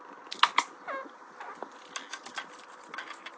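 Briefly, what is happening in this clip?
Plastic building bricks clicking and tapping together as pieces are pressed onto a small model spaceship: a string of sharp clicks.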